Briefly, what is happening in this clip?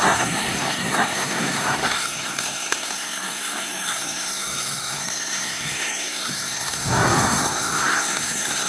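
Gas burner flame hissing steadily as it heats an aluminium can, with brief louder surges of the flame now and then.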